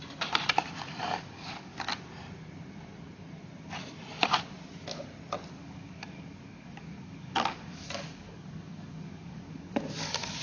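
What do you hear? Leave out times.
A clear plastic takeout sushi container and a cup of instant noodles being handled on a table: scattered crackles and clicks of plastic, in four short clusters, over a steady low hum.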